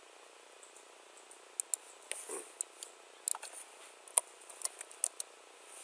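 Computer keyboard keystrokes: about a dozen short, sharp clicks scattered irregularly, starting a little over a second in, over a faint steady hiss.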